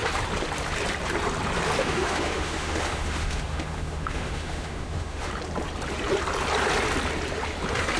岐頭碼頭, Baisha Township - In the dock
In the dock, Waves and tides
Zoom H6 + Rode NT4